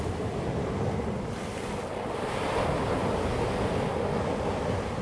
南田村, Daren Township - Sound of the waves
Sound of the waves, In the circular stone shore, The weather is very hot
Zoom H2n MS +XY